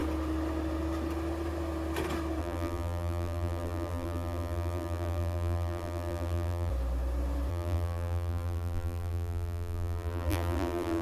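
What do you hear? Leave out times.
Heavy diesel engine of earthmoving machinery running under load.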